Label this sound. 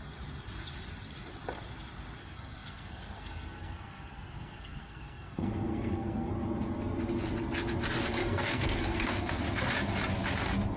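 plastic wrap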